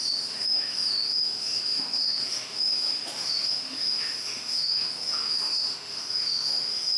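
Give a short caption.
Crickets chirping in a continuous, fast-pulsing high-pitched trill, with a faint steady low hum underneath.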